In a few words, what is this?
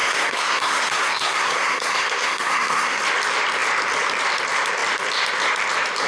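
applause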